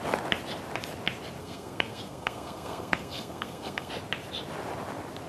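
Chalk tapping and scratching faintly on a chalkboard as words are written by hand: a scatter of small, irregular ticks.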